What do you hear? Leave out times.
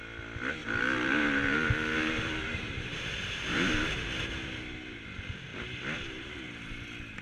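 Motocross dirt bike engine revving up and dropping off again and again as it is ridden hard around the track, heard from the rider's helmet camera with wind rushing over it. Occasional sharp knocks are heard over the engine.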